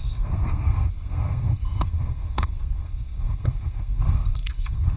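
Low wind rumble buffeting the microphone, with a few scattered light knocks and rustles.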